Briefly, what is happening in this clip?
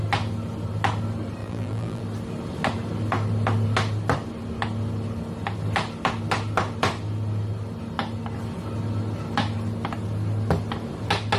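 A long knife cutting through a peeled watermelon, the blade striking the cutting board in sharp clicks, some single and some in quick runs. A steady low hum runs underneath.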